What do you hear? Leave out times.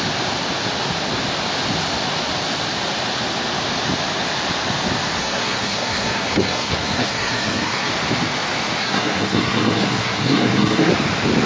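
The Potomac River's Great Falls: a steady rush of whitewater pouring over the rock cascades and rapids.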